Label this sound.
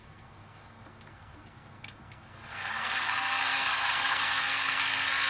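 heat gun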